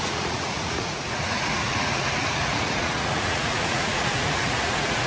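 Steady rush of a waterfall running high, the water sliding over the rock brink close by.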